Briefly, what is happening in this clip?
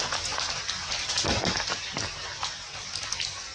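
Forest ambience: a steady high hiss of insects under many short, high squeaks and chirps that fall in pitch, typical of young macaque calls.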